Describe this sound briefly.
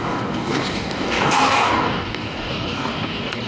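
Handling noise from objects being worked with on top of an aluminium stepladder.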